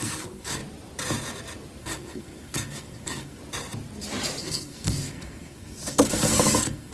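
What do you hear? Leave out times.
Yellow wooden pencil drawing lines on paper.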